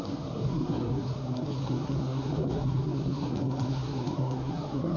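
Road noise inside the cabin of a Renault Zoé electric car driving in rain: a steady low rumble and hiss of tyres on the wet road, with a short knock about two and a half seconds in.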